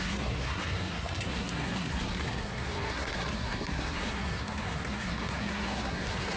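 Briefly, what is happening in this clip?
Wind on the microphone and seawater washing among shoreline rock pools, over a steady low engine drone.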